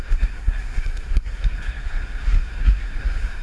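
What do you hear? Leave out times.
Wind buffeting a GoPro's microphone in a low, steady rumble as it slides down a snow hill on a sled, with the hiss and scrape of a plastic sled over packed snow and a few small knocks from bumps.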